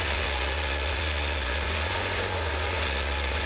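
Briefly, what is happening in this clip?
Diesel engine of a Prentice 210E knuckleboom log loader running at a steady speed: an even, deep hum with no revving or breaks.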